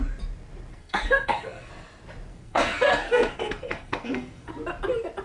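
Girls' voices in several short non-speech bursts, coughing and laughing.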